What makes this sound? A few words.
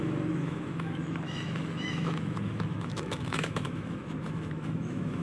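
hum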